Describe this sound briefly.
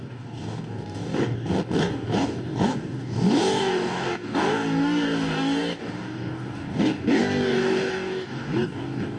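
Supercharged 540 cubic-inch big-block V8 on alcohol, with a 14-71 blower, revving hard again and again as the mud truck churns through deep mud.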